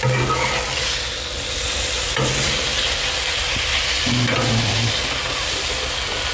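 Chicken and shredded hash browns sizzling steadily on a Blackstone flat-top griddle. A metal spatula scrapes and clinks against the steel cooktop three times as the chicken pieces are turned over.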